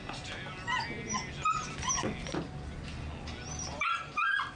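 Old English Sheepdog puppy barking, with high-pitched yips and whimpers: a few sharp yips midway and a quick run of yips near the end. The owner takes it that he probably needs to go out for a pee.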